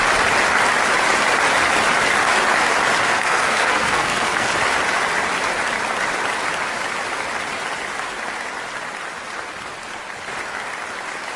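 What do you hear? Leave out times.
Studio audience applauding, a dense steady clapping that slowly fades away.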